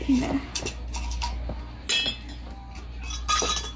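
Glass jar of cotton swabs being handled, giving a few sharp clinks and knocks: the loudest about two seconds in and another short cluster near the end.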